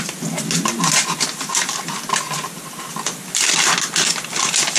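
Plastic package of soft plastic craw baits crinkling as it is handled, then torn open with a loud rip about three and a half seconds in.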